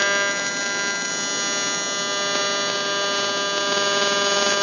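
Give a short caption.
Welding arc on the aluminum transmission case.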